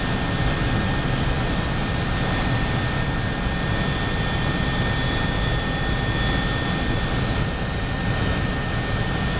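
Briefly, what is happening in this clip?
Agusta A109BA twin-engine helicopter in flight, heard from inside the cabin: a steady high-pitched whine over a dense, even low rumble.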